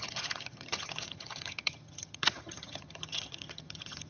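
Mystery pin packaging crinkling and tearing as it is ripped open by hand, with one sharp snap about two and a half seconds in.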